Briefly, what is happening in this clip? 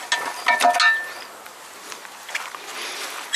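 Steel wrench and extension bar clinking and clicking against a Lehnhoff excavator quick coupler as its central screw is turned to retract the locking pins.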